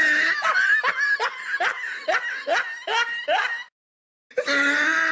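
High-pitched laughter, a quick run of ha-ha bursts at about three or four a second. It cuts off suddenly about three and a half seconds in and starts again after half a second of silence.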